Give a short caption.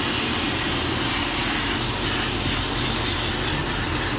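Steady hiss of soapy water spraying continuously from a bathing-system car-wash nozzle onto a small dog and the stainless steel tub.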